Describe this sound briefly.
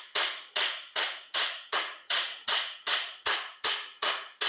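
A hammer tapping on the metal of a Ford Model T rear axle assembly, used to tap a part free during disassembly.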